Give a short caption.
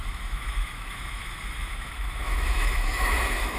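Wind buffeting the microphone of a fast-moving camera, over a steady hiss of sliding across packed snow.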